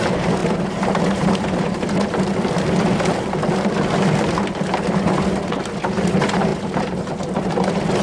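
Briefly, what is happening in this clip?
Whizbang tub-style chicken plucker running with a steady motor hum, while the chicken carcasses tumble against its rubber plucking fingers in a dense clatter of many small slaps as the feathers are stripped off.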